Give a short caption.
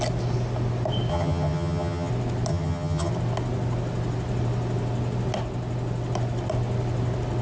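Lock pick and tension wrench working the pins of a Mako M2 small-format interchangeable core: about a dozen small, irregular metallic clicks as pins are lifted and set during single-pin picking.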